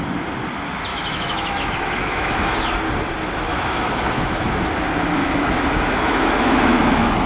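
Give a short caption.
Motor vehicles driving past one after another on a street, engine and tyre noise swelling and fading.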